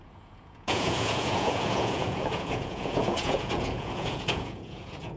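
Dump trailer unloading broken concrete: a sudden loud rush of rubble sliding and crashing out of the raised bed begins about a second in, with sharp knocks of big chunks, and dies away near the end.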